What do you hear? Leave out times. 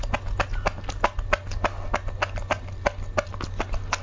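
Close-miked wet chewing and slurping of enoki mushrooms and cabbage in chilli oil, a dense run of rapid mouth clicks and smacks.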